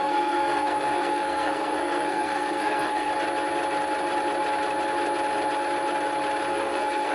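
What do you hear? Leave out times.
A few faint clicks of parts being handled.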